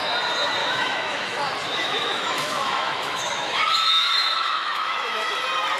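Volleyball game sounds: the ball being struck and bouncing, a few sharp hits among a continuous background of voices.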